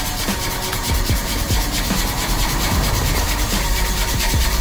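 Steel wool scrubbed back and forth along a weathered exhaust pipe in repeated strokes, polishing the dull surface down toward bare silver metal.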